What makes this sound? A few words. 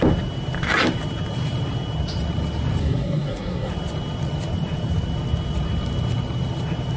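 tart tin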